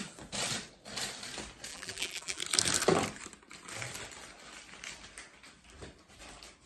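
Crinkling and crackling of a plastic packet being handled, with a quick run of small clicks that is loudest about three seconds in.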